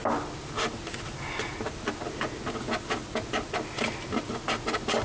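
Fingers handling a rigid cardboard two-piece tarot deck box and easing off its snug-fitting lid: two sharp knocks at the start, then a run of small irregular ticks and scrapes of fingers on cardboard.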